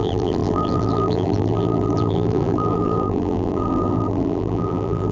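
Diesel engine of a single-drum road roller running steadily while its reversing alarm beeps about once a second; the sound cuts off suddenly near the end.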